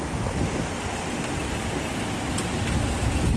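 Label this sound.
vehicle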